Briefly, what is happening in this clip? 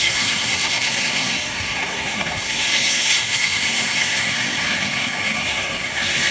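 Wood lathe running with a gouge cutting into the spinning wood: a loud rasping hiss of shavings over the steady hum of the lathe.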